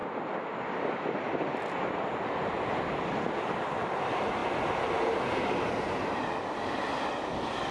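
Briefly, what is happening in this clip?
Two Class 47 diesel locomotives with Sulzer twelve-cylinder engines.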